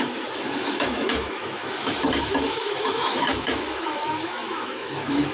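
A flat spatula scraping and knocking against a nonstick frying pan as a cooked pizza is slid loose and lifted out: a string of short scrapes and taps.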